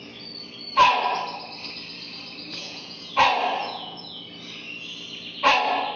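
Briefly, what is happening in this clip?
Rhinoceros hornbill barking.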